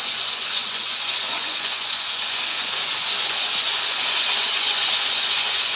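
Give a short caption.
Fish steaks sizzling in hot oil in a frying pan.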